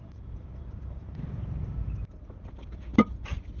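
A handful of sharp knocks and scuffs as a ceramic pot and a wooden stool are set down on concrete and someone shuffles into place. The loudest knock comes a little after three seconds in.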